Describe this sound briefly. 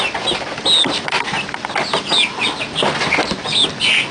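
A brooder full of 30-day-old chicks peeping and chirping, a constant scatter of short calls from many birds, with sharp clicks here and there.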